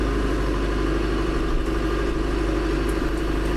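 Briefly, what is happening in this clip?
Branson compact tractor's diesel engine running steadily as it works its front-loader root grapple on a stump.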